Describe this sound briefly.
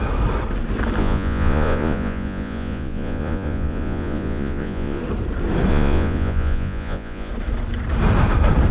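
Mountain bike riding fast down a rough dirt trail: wind rushing over the camera microphone, knobby tyres on loose dirt and rocks, and the bike rattling and knocking over bumps.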